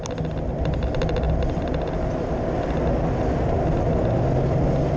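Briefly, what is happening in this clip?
Steady rush of wind and road noise on a bicycle-mounted camera riding through city car traffic.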